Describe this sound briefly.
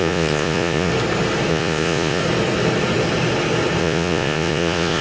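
PowerXL air fryer running on Air Fry at 400°F while preheating, its fan giving a steady hum with a rush of air.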